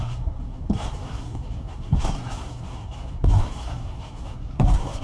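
A person bouncing on a trampoline: four thudding landings on the mat about a second and a half apart, each louder than the last as the jumps get higher.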